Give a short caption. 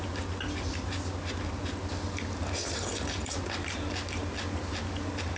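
A person eating a lettuce stir-fry, chewing mouthfuls of leafy vegetables, with scattered light clicks of wooden chopsticks picking through a frying pan.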